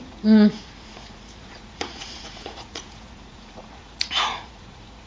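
A person tasting pasta: a brief hummed "mm" about half a second in, then a few light clicks of a metal fork against a plate and a short breathy sound near the middle.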